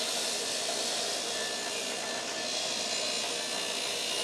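Bench grinder's wire brush wheel running steadily against the end of a black iron pipe, scrubbing off grease and coating to clean the metal before welding.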